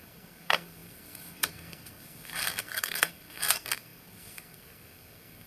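Folded paper crinkling and rustling as the model is pressed and shaped by hand, with two sharp taps in the first two seconds and the crinkling clustered in the middle.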